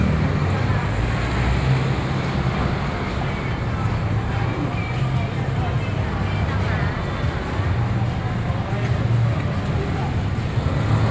Ziyou Rd., Banqiao Dist., New Taipei City - Traditional markets